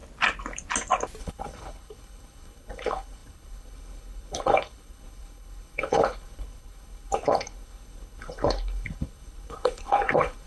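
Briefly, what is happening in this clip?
Close-miked eating sounds of roasted beef bone marrow.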